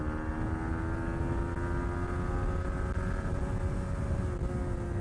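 Yamaha MT-15's 155 cc single-cylinder engine pulling at full throttle in third gear. Its note rises slowly, then levels off near the end.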